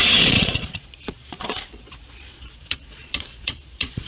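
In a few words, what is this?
chainsaw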